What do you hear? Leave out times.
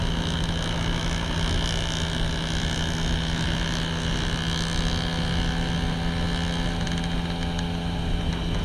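Motor scooter engine running steadily at cruising speed, heard from the rider's own machine, with wind rumble on the microphone.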